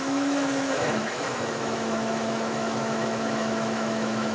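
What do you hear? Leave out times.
Vevor Professional blender's motor running its grind preset on a thick chili paste, inside its sound-dampening enclosure.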